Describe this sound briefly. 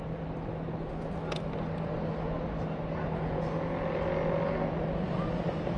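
Busy city street ambience: steady traffic noise under a constant low hum.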